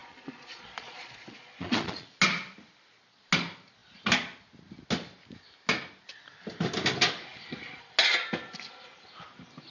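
Stunt scooter clattering on concrete and a launch ramp: a run of sharp smacks and clacks at uneven intervals as the deck and wheels come down hard, with wheel rolling noise between.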